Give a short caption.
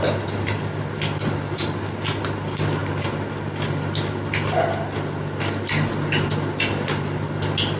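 Close-up eating sounds of two people eating with their hands: irregular soft mouth clicks, lip smacks and crunches from chewing, over a steady low hum.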